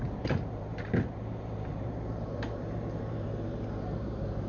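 A few light knocks and clicks of handling, three in the first three seconds, over a steady low hum.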